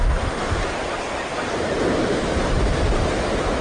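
Ocean surf breaking and washing up the beach, with gusts of wind rumbling on the microphone.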